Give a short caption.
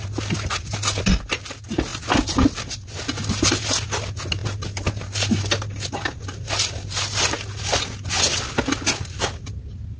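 Knocks, clanks and rustling of gloved hands and metal parts as a Getrag manual gearbox is worked into place under a car on a floor jack. The knocks come irregularly.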